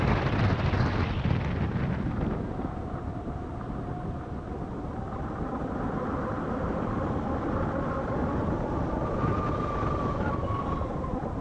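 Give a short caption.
Airflow rushing and buffeting over the camera microphone during paraglider flight.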